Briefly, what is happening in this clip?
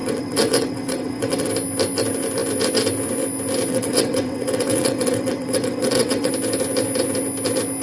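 Metal-turning lathe starting up.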